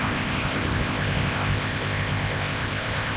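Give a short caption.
Steady machinery hum with an even rushing air noise, holding level throughout.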